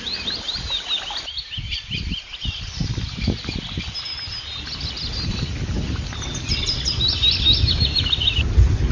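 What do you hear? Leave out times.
Small songbirds singing, a dense chorus of quick chirps and rapid trills, over a low rumbling background noise.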